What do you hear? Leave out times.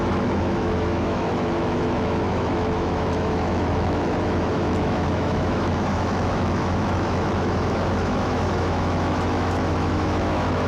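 Pratt & Whitney R-1340 nine-cylinder radial engine of a North American T-6 Texan running on the ground, loud and steady, as the aircraft taxis.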